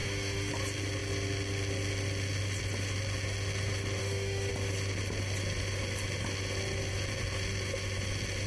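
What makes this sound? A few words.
hum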